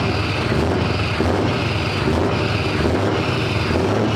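Scania R560's V8 diesel engine running loudly through its open exhaust pipe, a steady sound with a regular pulsing in its upper hiss about every two thirds of a second.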